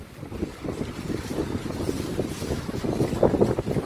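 Wind buffeting the microphone of a handheld camera carried outdoors, a rough, uneven low rumble with faint street ambience under it.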